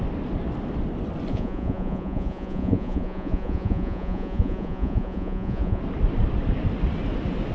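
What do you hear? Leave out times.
Wind blowing across the microphone, with a steady wash of sea waves on the beach.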